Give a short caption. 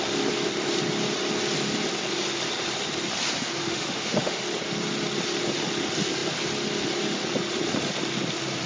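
Motorboat engine running steadily under way, with wind buffeting the microphone and water rushing past the hull.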